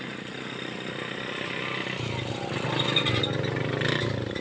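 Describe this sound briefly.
An engine running steadily.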